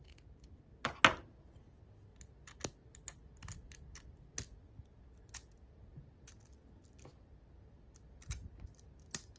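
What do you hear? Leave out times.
Metal parts of a full-metal turbofan engine model kit being handled and assembled: scattered sharp clicks and clinks as aluminium rings, discs and small screws touch and are set down.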